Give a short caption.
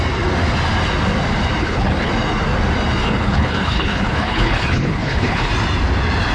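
Container freight train passing close by: the loud, steady running noise of its wagons and wheels on the rails.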